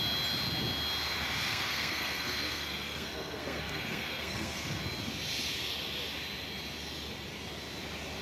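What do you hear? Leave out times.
Beriev Be-200's two wing-mounted turbofan jet engines running as the amphibian taxis on the runway, with a steady high whine over the engine noise.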